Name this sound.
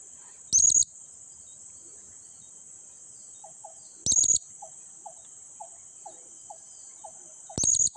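parrot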